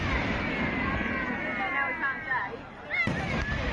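Fireworks display: aerial shells bursting, with two sharp bangs about three seconds in, a third of a second apart, over a steady wash of crackle and rumble from the bursts.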